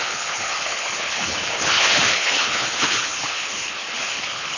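Wet mustard-garlic-cumin-pepper paste sizzling and hissing steadily as it hits hot oil in a kadhai and throws up a cloud of steam, with a few faint knocks of a spatula stirring it.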